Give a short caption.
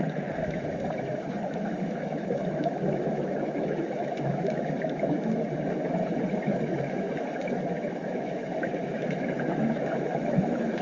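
Underwater reef ambience heard through a GoPro's waterproof housing: a steady muffled rush of water with scattered faint clicks.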